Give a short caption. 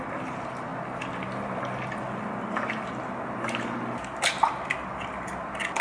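Chopsticks beating eggs in a glass bowl.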